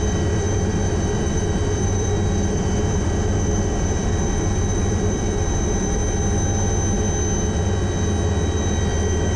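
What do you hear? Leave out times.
Alouette III helicopter running steadily: a constant high turbine whine from its turboshaft engine over a heavy low rotor drone, with no change in pitch or level.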